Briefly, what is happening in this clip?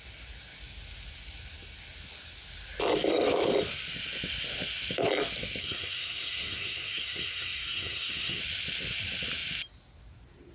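Sugar syrup sizzling in a cast-iron pot with a few scrapes of a spoon.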